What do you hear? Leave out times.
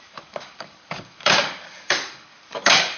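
Plastic inner door-handle trim on a ZAZ Vida's door being pried off with a flat screwdriver: a few small clicks.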